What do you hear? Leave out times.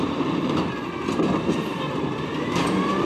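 Peterbilt 320 refuse truck's engine running as it pulls up and stops, its pitch sliding as it slows.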